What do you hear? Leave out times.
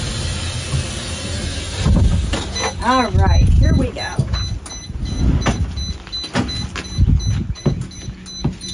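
School bus engine idling.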